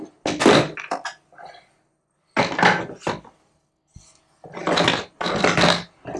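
Plastic base panel of a Neakasa M1 smart litter box being worked loose and lifted off by hand: plastic knocks and scrapes in three bursts, near the start, around two and a half seconds in and again near the end.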